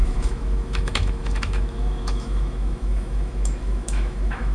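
Scattered light clicks of computer input, about ten at irregular intervals, over a steady low electrical hum.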